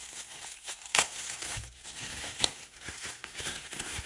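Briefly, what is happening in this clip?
Crinkling and rustling of packaging being handled and torn open, with a few sharp clicks along the way.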